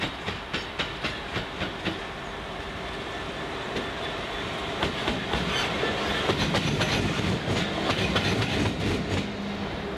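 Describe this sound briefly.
A Class 66 diesel locomotive and its train pass close by at slow speed.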